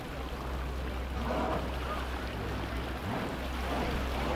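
Steady low rumble of boat engines, with people's voices talking faintly a few times in the background.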